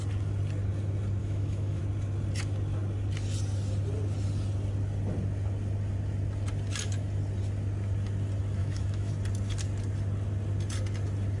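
Steady low hum, with scattered light clicks and taps from the plastic and metal parts of a printer fuser unit being handled.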